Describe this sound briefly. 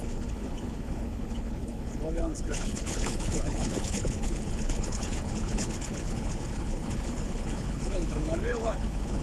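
Steady engine and tyre noise inside the cabin of a car driving on a highway.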